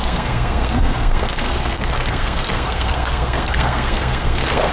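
Steady rush and trickle of pond water, with scattered small splashes and clicks.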